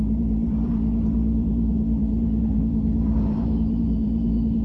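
A steady low hum with several held tones, unchanging throughout.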